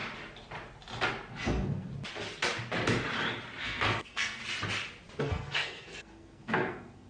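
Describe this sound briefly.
Irregular knocks and clunks of computer gear (a PC tower, monitor and keyboard) being set down and shifted on a wooden desk.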